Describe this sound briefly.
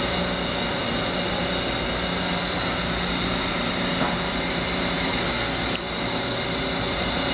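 Hyundai-Kia SKT21LMS CNC turning centre running, giving a steady machine whir made of several fixed tones.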